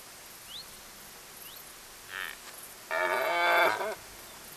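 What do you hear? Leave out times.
Red deer stag roaring during the rut: a short grunt.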